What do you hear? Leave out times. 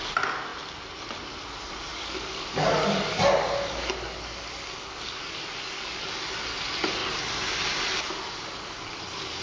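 Raw chicken pieces and tomato frying in oil in a pan, sizzling while a metal slotted spoon stirs them, with a few short knocks of the spoon against the pan.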